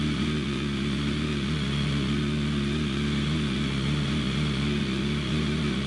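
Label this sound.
motorcycle engine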